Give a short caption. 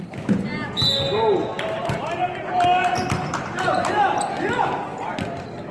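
Basketball bouncing on a hardwood gym floor during play, mixed with voices calling out, all echoing in a large gym.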